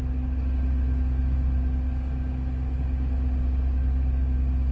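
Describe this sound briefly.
A school bus's rear-mounted CNG engine running steadily on fast idle, heard inside the bus, while its air compressor builds brake air pressure back up after a tank was drained.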